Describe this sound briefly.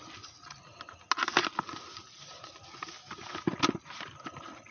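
Insects buzzing steadily at a high pitch, over rustling leaves and a series of plastic clicks and knocks from a bait tub being handled.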